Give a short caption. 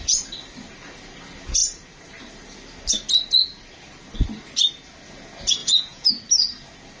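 Male crimson sunbird calling.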